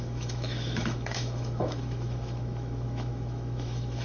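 A few scattered light clicks and taps, about five in all, over a steady low electrical hum.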